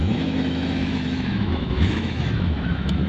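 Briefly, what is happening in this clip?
Lifted Chevrolet square-body truck on large mud tires.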